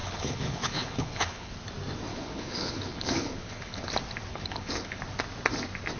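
Scattered small clicks and rubbing from gloved hands working fresh grease onto a brake caliper's slide pin and its rubber boot.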